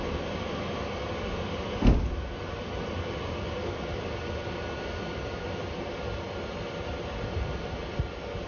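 Eberspächer diesel heater running, its fan blowing steadily through the floor vent with a steady hum. A single loud thump comes about two seconds in.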